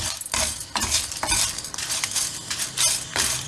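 Wooden spatula stirring and scraping chana dal, dried red chillies and curry leaves as they roast in a nonstick frying pan. Repeated uneven scraping strokes, a few a second, with the dal grains rattling against the pan.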